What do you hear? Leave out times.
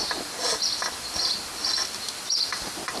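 Insects chirping in the background, short high chirps repeating in little runs, with scattered light knocks and handling noises as a plastic spirit level is set against the fiberglass boat hull.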